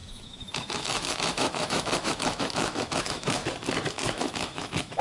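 Blade sawing back and forth through a snare-trap rope in quick, even rasping strokes, about six a second, stopping shortly before the end as the rope is cut through.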